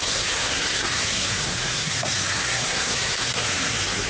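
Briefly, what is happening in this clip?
Potato and semolina mixture sizzling steadily in a non-stick frying pan over a gas flame while it is stirred with a spatula, as the semolina cooks down toward a dough. A few light clicks of the spatula against the pan come through.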